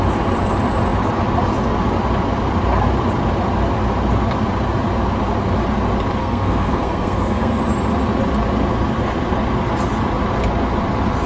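Steady road and engine noise of a moving car, heard from inside the car.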